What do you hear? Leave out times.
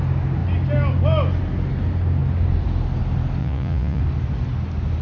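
Steady low engine drone.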